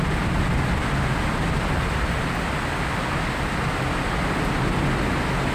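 Heavy rain pouring steadily, a dense even hiss with a low rumble underneath.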